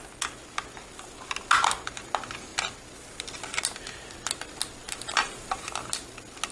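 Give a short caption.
Scattered clicks and taps of a small plastic power-adapter case and its wires being handled and fitted together.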